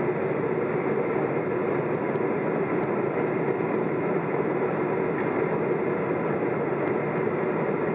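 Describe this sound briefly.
Steady Boeing 777-200 cabin noise heard from a window seat near the engine: the GE90 turbofan and the rush of air over the fuselage during the descent on approach, with faint steady whine tones.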